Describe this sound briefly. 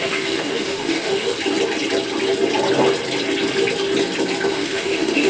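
Wall tap turned on, water running steadily from it and splashing onto a tiled floor, with hands rubbing and splashing the water over bare feet and legs. The running water starts suddenly and goes on without a break.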